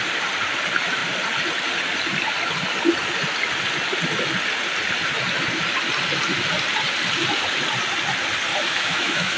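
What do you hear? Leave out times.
Shallow rocky river running over stones and spilling in a small white-water cascade between boulders: a steady rush of water.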